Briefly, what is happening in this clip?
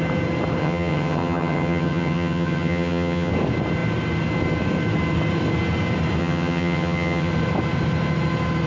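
The twin 540 hp Yuchai marine diesel engines of a small ro-ro vessel running steadily at cruising speed, a constant drone heard on deck over the rush of the wake along the hull.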